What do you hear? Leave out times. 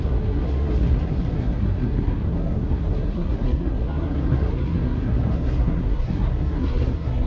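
Open-top hopper cars of a CSX rock train rolling past close by: a steady, loud low rumble of steel wheels on the rails.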